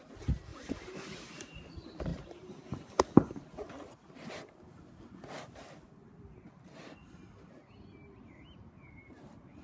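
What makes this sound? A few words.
bird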